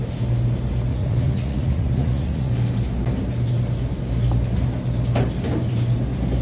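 Kitchen background noise: a steady low hum under an even hiss, with a couple of light clicks or clatters a little past the middle.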